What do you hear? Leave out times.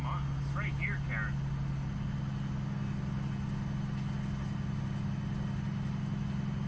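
Semi truck's diesel engine running at low road speed, heard from inside the cab.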